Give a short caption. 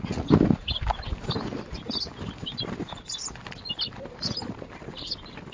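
Sped-up, ten-times-fast sound of a large vinyl inflatable being squashed and deflated under a person's weight: rustling thumps.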